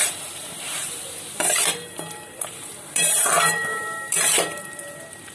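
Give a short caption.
Spatula scraping and knocking against a metal pan while potatoes and yard-long beans in poppy-seed paste are stirred together.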